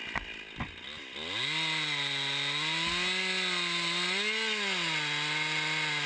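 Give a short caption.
Two-stroke Stihl top-handle chainsaw cutting through a red oak trunk. Its engine pitch rises and sags again and again as the throttle is worked and the chain bites into the wood.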